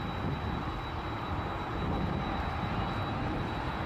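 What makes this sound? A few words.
jet engine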